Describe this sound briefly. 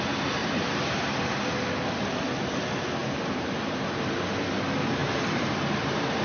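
Steady city traffic noise.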